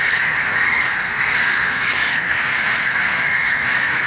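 Many birds calling over one another in a dense, unbroken chorus of short chirping calls.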